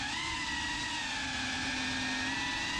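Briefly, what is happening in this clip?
FPV quadcopter's brushless motors and propellers whining.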